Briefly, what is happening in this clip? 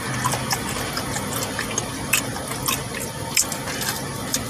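A man chewing and biting into soft tacos, with many short wet mouth clicks and smacks scattered throughout over a faint steady low hum.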